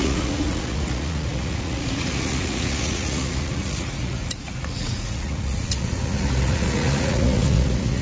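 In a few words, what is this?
vehicle engine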